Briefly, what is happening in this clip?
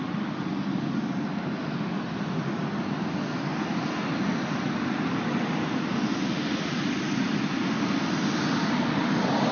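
Pilatus PC-21's turboprop engine running as the trainer sits on the runway.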